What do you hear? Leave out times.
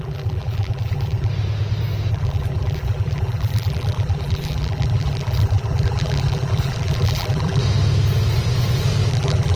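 Diesel freight locomotive's multi-note horn sounding as the train approaches.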